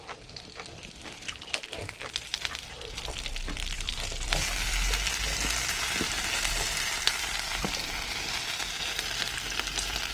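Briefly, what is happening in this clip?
Mackerel frying in oil on a grill pan.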